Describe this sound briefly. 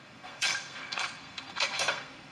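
Hand tools and metal parts clinking against the compressor mounting as it is unbolted.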